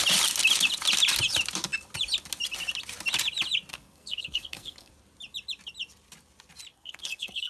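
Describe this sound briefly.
Young domestic chickens, about four weeks old, peeping in quick runs of short high chirps, with many sharp clicks and rustles among them.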